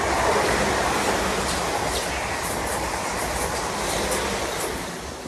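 South Western Railway Class 444 Desiro electric multiple unit running through a station: a loud steady rush of wheel and rail noise with sharp clicks as the wheels cross rail joints, falling away sharply near the end as the last coach goes by.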